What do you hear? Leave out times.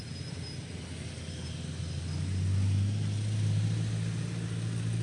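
Cars and motorcycles driving slowly over a railway level crossing, their engines running with a steady low hum.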